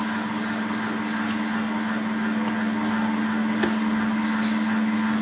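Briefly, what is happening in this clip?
A steady low machine hum of one unchanging pitch over faint room noise.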